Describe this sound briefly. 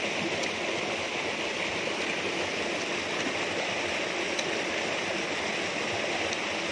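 A shallow rocky stream rushing over stones in small rapids, a steady, even water noise.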